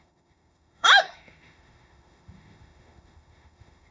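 A short, sharp vocal cry about a second in, its pitch falling quickly, after a brief sound at the very start; then only faint low background sound.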